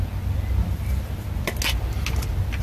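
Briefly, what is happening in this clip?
Light clicks and taps of small plastic and metal parts being handled and set down on a workbench while a sander is taken apart.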